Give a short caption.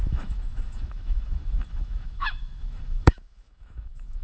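Low rumbling, rubbing and jostling from an action camera strapped to a dog as it runs and plays.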